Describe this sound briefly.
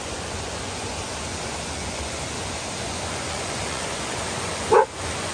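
Waterfalls rushing over rock ledges.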